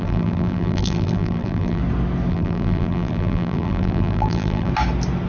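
Metal ladle scooping thick gravy from a pan onto a plate. There is a light click about half a second in, then a few more clicks of the ladle against the pan near the end, the loudest about four and a half seconds in, over a steady low hum.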